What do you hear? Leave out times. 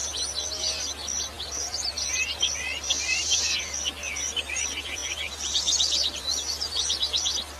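Tropical forest chorus of birds and insects.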